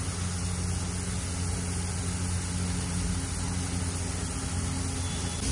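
Steady low motor hum under an even hiss of chicken patties and buns frying on a large flat griddle, with a brief sharp sound near the end.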